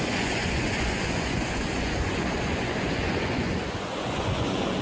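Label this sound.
ocean waves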